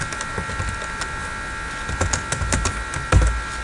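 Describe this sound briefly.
Computer keyboard typing: quiet, irregular keystrokes.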